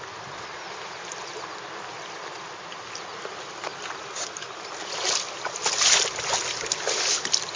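Steady rush of water and wind around a Kawasaki STX900 jet ski on the water, with sharper splashes that come more often from about halfway through.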